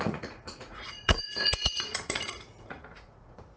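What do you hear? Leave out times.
Metal clanking as tools and steel parts knock against the steel end housing of a power rake.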